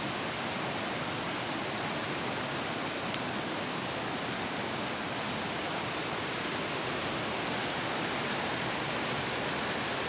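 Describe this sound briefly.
Waterfall water rushing down a wide cascade of rock ledges, a steady, even rush of water.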